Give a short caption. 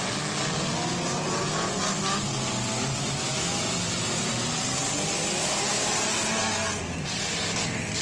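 Many demolition-derby car engines running hard on a figure-8 dirt track, overlapping without a break. Their pitches keep rising and falling as the cars accelerate and lift off.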